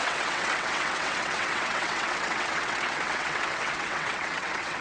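Studio audience applauding: a steady wash of clapping that eases off slightly toward the end.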